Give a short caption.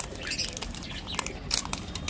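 Plastic and foil chocolate-bar wrappers crinkling and rustling in the hands, with many sharp crackles as a wrapper is handled and torn open.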